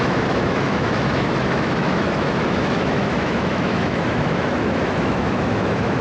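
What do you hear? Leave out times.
Steady rushing noise of lake waves and wind buffeting the microphone.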